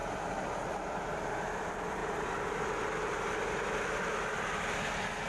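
Paddy (rice) threshing machine running steadily while rice sheaves are fed into its drum: a loud, even machine noise with no breaks.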